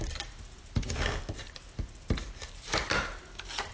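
Paper and cardstock being handled on a craft mat while adhesive is applied to the back of a patterned paper strip: a scatter of light taps and clicks with brief faint rustling.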